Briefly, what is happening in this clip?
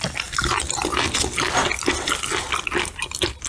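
Close-miked chewing of raw tuna sashimi.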